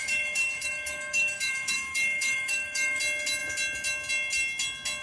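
Railroad grade-crossing bell ringing in rapid, evenly spaced strikes, about four a second, each strike leaving a steady metallic ring. It is the warning that a train is approaching while the crossing gates come down.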